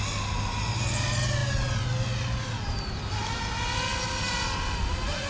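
JME drone's motors and propellers running in flight, a steady whine whose pitch wavers gently up and down as the drone climbs.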